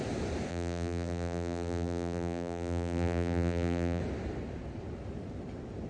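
Ocean surf breaking and washing up a sandy beach, a steady wash that swells about three seconds in and then eases off.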